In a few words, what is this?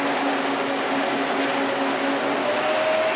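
jet ski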